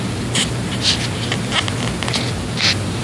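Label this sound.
cat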